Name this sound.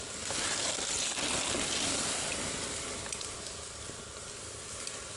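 rustle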